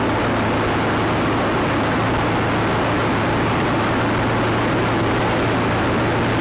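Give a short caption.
Loud, steady rushing of a mountain river in flood, with a low steady hum underneath.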